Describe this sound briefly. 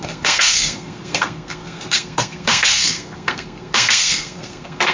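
Pneumatic brad nailer firing nail after nail into a wooden window ledge frame.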